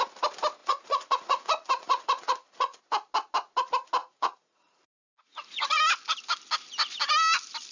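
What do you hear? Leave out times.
A domestic hen clucking in quick runs.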